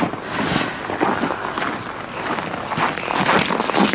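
Footsteps crunching through packed snow at a steady walking pace.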